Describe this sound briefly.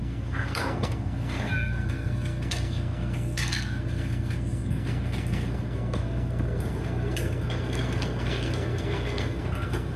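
Scattered clicks, knocks and light metallic clinks from a camera tripod being handled and adjusted.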